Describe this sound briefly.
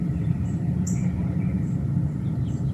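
Birds chirping and calling in short, repeated notes over a steady low background rumble.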